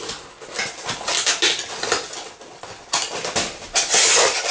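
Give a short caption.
Heavy-duty cardboard box being folded together by hand: crisp clicks and crackles as flaps are creased and tabs pushed into place.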